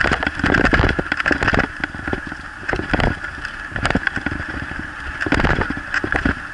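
A kick scooter's wheels rolling fast over a rough dirt trail, with a steady rattle and frequent irregular knocks from bumps and ruts.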